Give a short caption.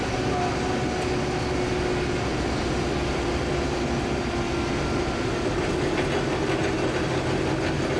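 Scania K280UB city bus heard from inside the passenger cabin while under way: a steady diesel engine and drivetrain drone with road and tyre noise.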